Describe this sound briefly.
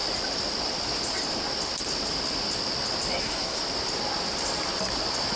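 Steady, faint, high-pitched chorus of night insects, with a few brief sharp clicks.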